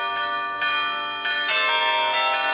Bruxelles - Belgique
Carillon de la rue du Mont des Arts
18h
Région de Bruxelles-Capitale - Brussels Hoofdstedelijk Gewest, België / Belgique / Belgien